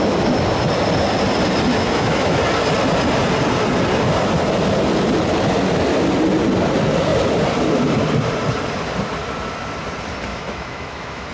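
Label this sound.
train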